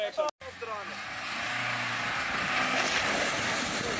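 Jeep Wrangler's engine running hard as it churns through a mud bog, tyres spinning and flinging mud. The noise builds over the first couple of seconds and the engine note climbs as it revs up.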